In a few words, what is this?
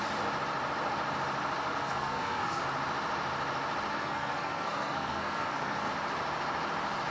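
engine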